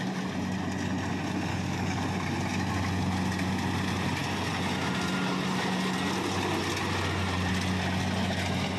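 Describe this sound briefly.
Kubota DC-70 rice combine harvester running steadily while it cuts standing rice: a constant low engine hum with a broad mechanical whirr over it.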